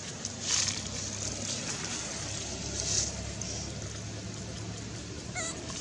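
Low steady motor-like hum with gusts of wind noise on the microphone, and a brief high chirp near the end.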